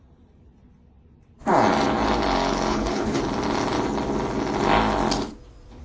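A long, loud fart, starting about two seconds in and lasting about four seconds, with a buzzing pitch that drops as it begins.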